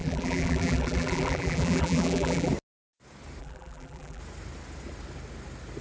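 Wind buffeting the microphone over the low rumble of a moving jeep, heard from its roof rack. About three seconds in the sound cuts out briefly and returns as a quieter, steady rumble.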